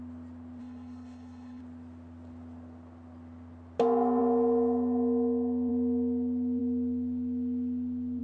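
Large Korean Buddhist temple bell (beomjong) struck once with its hanging wooden log about four seconds in. It rings on with a deep hum and several higher overtones that slowly fade. Before the strike, the low hum of the previous stroke is still sounding.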